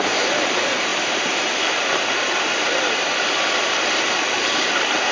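Steady rush of air over a glider's canopy, heard from inside the cockpit during fast ridge-soaring flight.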